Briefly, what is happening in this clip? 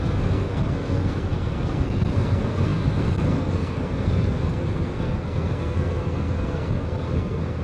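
BMW K1200 inline-four motorcycle engine running steadily under way, with wind rushing over the microphone.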